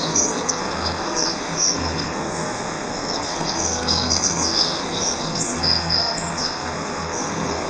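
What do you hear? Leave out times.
Small garden songbirds chirping and singing: a dense, continuous run of short high chirps and trills over a steady background hiss.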